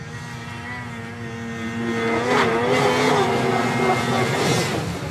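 Ski-Doo snowmobile engine running hard as the sled skips across open water, growing louder as it approaches and easing off near the end, with a hiss of water spray.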